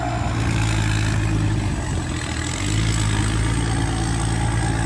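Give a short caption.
Engine of a 270 hp P. Charoen Phatthana rice combine harvester running hard as the machine crawls through deep mud. A steady low engine hum carries a thin high whine that drifts slowly down in pitch.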